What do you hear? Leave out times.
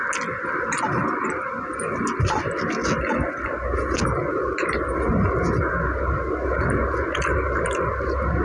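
Fingers clicking and scraping on steel plates as people eat rice by hand, over a steady background hiss.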